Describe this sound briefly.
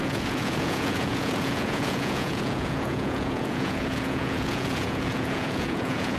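Bajaj Pulsar 220 motorcycle's single-cylinder engine holding a steady cruising speed, with a steady hum, under heavy wind noise on the handlebar-mounted phone's microphone.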